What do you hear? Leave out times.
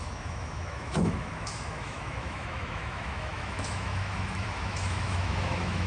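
Knocks and light clicks from someone working inside a car's cabin, over a low rumble.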